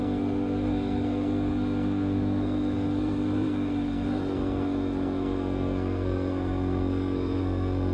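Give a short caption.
Vehicle engine running steadily under load.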